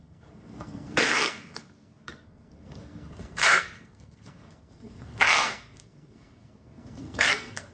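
Packing tape being pulled off a handheld tape gun onto a cardboard box: four short ripping pulls about two seconds apart.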